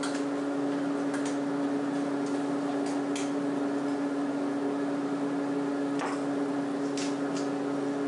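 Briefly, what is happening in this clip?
A metal spoon clinking now and then against a stainless steel mixing bowl as guacamole is stirred, about half a dozen sharp clinks. Under it runs a steady, even hum with one strong low tone.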